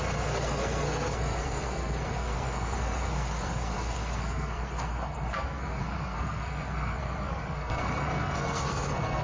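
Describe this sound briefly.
Compact tractor's diesel engine running steadily as it drags a chained log over the forest floor, with a few sharp clicks.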